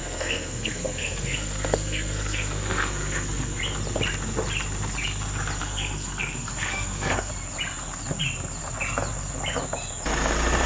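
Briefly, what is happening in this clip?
Outdoor rural ambience.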